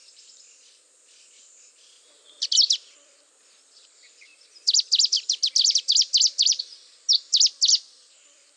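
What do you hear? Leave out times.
Songbird chirping.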